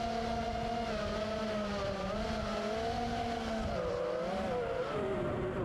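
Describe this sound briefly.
FPV quadcopter's electric motors and propellers whining.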